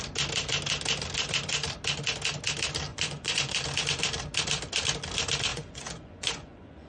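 1957 Tower President portable manual typewriter being typed on: a quick, steady run of typebar strikes, several a second. The typing stops about five and a half seconds in, with one more keystroke shortly after.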